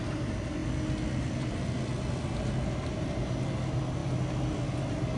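Steady low hum and rumble of store background noise, with a faint higher tone over it and no sudden events.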